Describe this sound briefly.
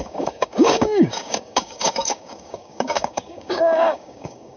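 A long-handled digging tool striking and scraping into rocks and gravel, as loose material is cleared off the bedrock. It makes a series of irregular knocks and clacks.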